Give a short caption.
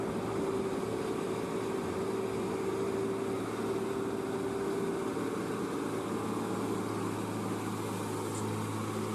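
Diesel engines of heavy tanker trucks working up a hill grade. One truck pulls away early on.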